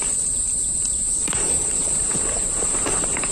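Insects droning steadily at a high pitch, with a few faint clicks.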